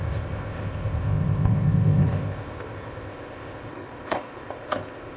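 A low steady hum that cuts off a little under two and a half seconds in, then a few light metallic ticks as a large soldering iron is worked around a fitting being soldered into a sheet-metal gas tank.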